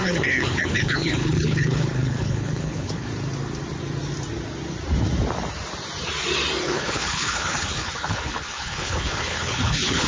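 City street traffic: motorbike engines passing close by over a steady background of traffic noise.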